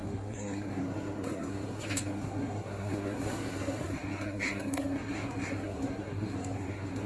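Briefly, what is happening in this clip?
A cat chewing and crunching a cooked chicken wing, with scattered sharp clicks, over a steady low hum.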